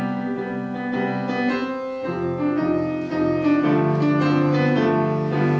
berlin, am zeughaus: zeughauskino - the city, the country & me: cinema of the german historical museum
eunice martins accompanies the silent film "lieb vaterland, magst ruhig sein" (1914) on the piano
the city, the country & me: january 30, 2014